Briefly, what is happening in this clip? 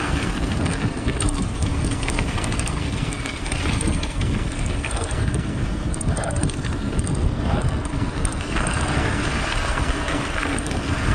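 Wind buffeting the microphone while a mountain bike rolls along a dirt and gravel fire road, with a steady low rumble of the tyres over the ground and the bike rattling.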